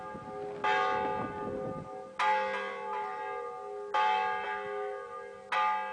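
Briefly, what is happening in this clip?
Church bells of the Igreja de Santa Efigênia in Ouro Preto ringing.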